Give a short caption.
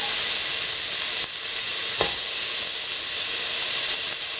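Onions, shallots and tomato sizzling in hot oil in a steel pan.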